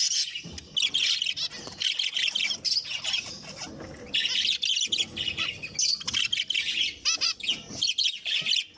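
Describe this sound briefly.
Caged zebra finches chirping, a nearly continuous chatter of short high calls from several birds, with a few brief lulls.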